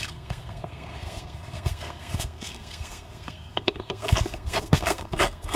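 Screwdriver turning a closure plug into the unused top hole of a weatherproof electrical box: irregular small clicks and scrapes of metal on metal, coming more often in the second half, over a steady low rumble.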